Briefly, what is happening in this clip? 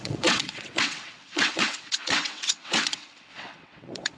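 Shotguns from several hunters firing a quick volley at an incoming duck.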